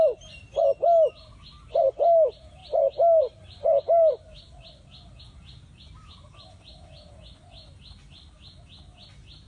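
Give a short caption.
Spotted dove cooing.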